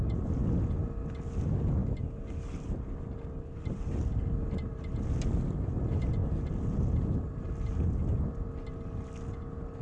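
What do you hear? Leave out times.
Wind buffeting the microphone over the steady hum of a small outboard motor running.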